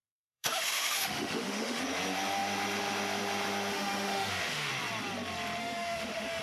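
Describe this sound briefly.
Honda BF15A four-stroke outboard motor, running on a replacement CDI ignition module, cranked in a short burst that does not catch.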